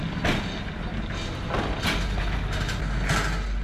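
Wire shopping trolley rolling and rattling as it is pushed along, with a few sharper clatters at irregular moments.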